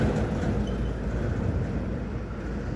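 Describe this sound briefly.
A road vehicle passes by.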